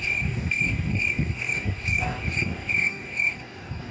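Evenly repeated high chirps at a steady pitch, about two to three a second, like an insect's call, stopping shortly before the end; soft low rustling beneath.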